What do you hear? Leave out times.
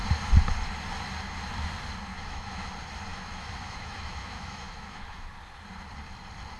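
Snowboard sliding down a groomed snow piste.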